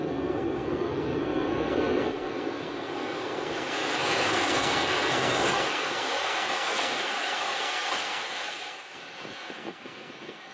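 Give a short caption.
E6-series Tohoku Shinkansen train passing at speed.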